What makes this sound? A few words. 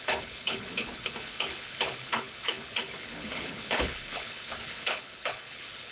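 frying mince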